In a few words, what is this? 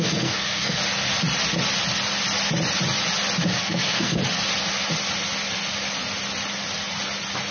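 frying pan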